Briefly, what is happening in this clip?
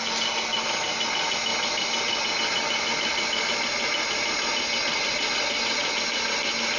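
Bridgeport milling machine's power drive running steadily as the table is lowered away from the cutter: an even motor hum with a fast, fine ticking over it.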